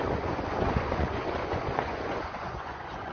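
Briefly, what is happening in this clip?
Car driving noise heard from inside the cabin.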